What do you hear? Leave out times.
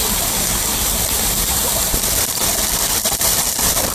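Wood fire crackling with scattered sharp pops, over a steady hissing sizzle from skewered meat and vegetables grilling on a metal grate above it.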